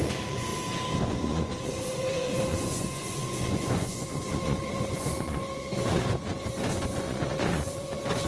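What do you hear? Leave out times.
MEMU electric multiple-unit train running along the track, a steady loud rumble of wheels on rail with scattered clicks over rail joints. A thin whine from the traction motors rises slowly in pitch throughout as the train gathers speed.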